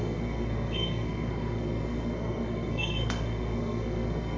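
Steady machine hum, with two short high-pitched beeps about two seconds apart and a sharp click just after the second.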